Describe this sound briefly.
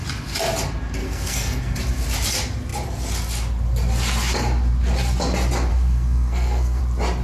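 Plastering trowel scraping and smoothing wet mud plaster on a wall, in many short, irregular rubbing strokes.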